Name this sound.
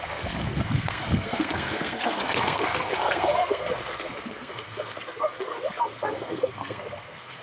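stream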